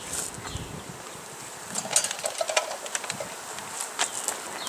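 Honeybees buzzing steadily over an open, crowded hive, with short wooden knocks and scrapes as frames are lifted and worked in the hive box, most of them a couple of seconds in.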